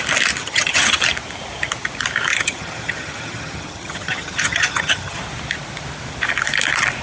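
Small clear plastic bag crinkling as it is handled, in four short spells of crackly rustling with quiet between them.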